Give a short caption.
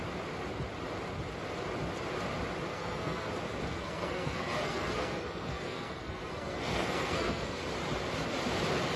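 Torrential downpour in gusty wind: a dense, continuous rush of heavy rain.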